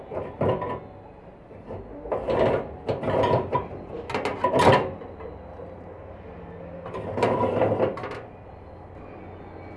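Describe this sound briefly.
Metal clanking and rattling as the parts of a steel-drum barbecue are handled and fitted together: the wire-mesh basket, the crank-turned spit rod and the barrel itself. Irregular knocks and scrapes, a few sharper strikes among them.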